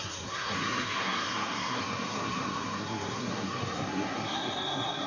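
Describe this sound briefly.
Crowd of spectators cheering and shouting in an echoing sports hall, with high-pitched held yells.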